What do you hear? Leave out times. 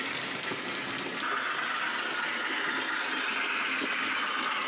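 Model Ruston PWM diesel shunter running, its sound decoder playing a Wheeltappers Ruston diesel engine sound through the small onboard speaker.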